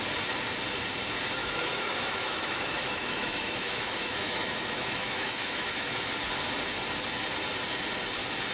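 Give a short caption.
Automatic bottle labeling machine and its conveyor running: a steady, unbroken mechanical noise with several faint steady hums in it.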